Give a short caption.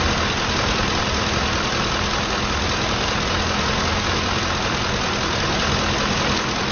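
Ford F-150 pickup's gasoline engine idling steadily, heard close up at the open engine bay by the serpentine belt and pulleys.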